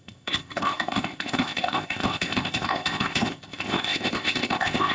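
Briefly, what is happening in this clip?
White plastic spoon stirring drink mix into a tall glass of water, clicking and rattling rapidly against the glass.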